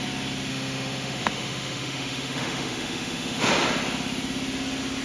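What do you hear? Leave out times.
Steady machine hum with a few scattered knocks and clicks.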